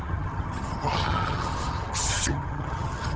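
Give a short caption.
Short, irregular rubbing and scraping noises, a dozen or so in quick succession, from close-up handling of fishing gear, with a few faint short chirps.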